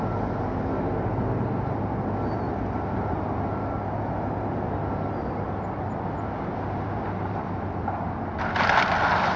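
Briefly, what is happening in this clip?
Komatsu excavator demolishing a wood-frame house: the diesel engine runs steadily while a backup alarm beeps at an even pace for much of the time.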